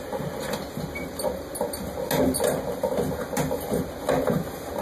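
Irregular small clicks, taps and scuffs of hands working the wires and wire nuts in a ceiling electrical box, while tracing a loose white-wire pigtail that made the light flicker. A few sharper knocks stand out in the second half.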